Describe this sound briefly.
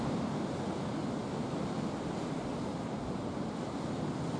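Steady wind rushing and buffeting against the microphone.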